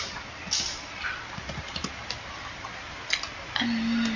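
Computer keyboard keys and mouse buttons being pressed: a scattered series of sharp clicks, with a brief low steady hum near the end.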